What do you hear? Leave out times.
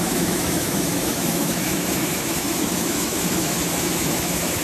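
Multicrop thresher running steadily, powered by a Solis tractor's diesel engine, in a continuous loud mechanical din.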